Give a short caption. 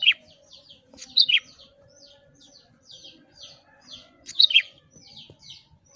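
Caged tailorbird (prenjak) singing.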